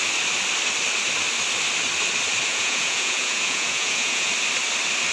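Waterfall pouring into a rock pool: a steady, even rush of falling water that does not change.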